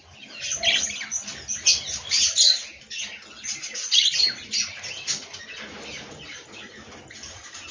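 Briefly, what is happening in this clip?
Many small caged birds chirping in short, irregular bursts, with some wing fluttering.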